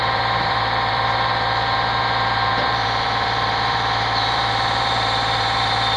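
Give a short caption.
A brick lorry's diesel engine runs steadily, driving the hydraulics of its truck-mounted crane, a continuous drone with a whine held on several tones.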